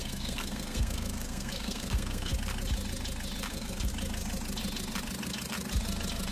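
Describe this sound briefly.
Engine sound of a toy backhoe loader: an idling, knocking engine noise, with a low bass beat pulsing on and off underneath.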